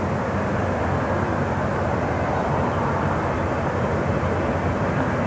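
McDonnell Douglas MD-82 airliner's twin rear-mounted Pratt & Whitney JT8D turbofans, a steady jet rumble as the aircraft rolls down the runway.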